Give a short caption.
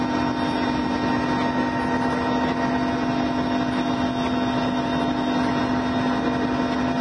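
Helicopter cabin noise: a steady drone of engine and rotors, with a constant low hum and several fainter, higher whining tones over a rushing noise.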